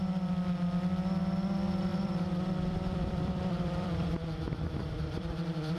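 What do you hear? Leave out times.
Radio-controlled model aircraft's motor and propeller, heard from a camera on board.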